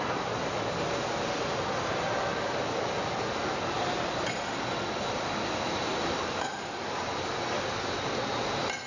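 Multi-colour roll-fed paper cup printing press running: a steady dense machine noise with a faint high whine. A few sharp clicks cut through it, at about four and a half, six and a half and eight and a half seconds in.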